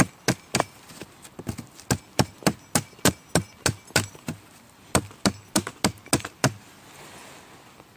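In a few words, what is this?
hatchet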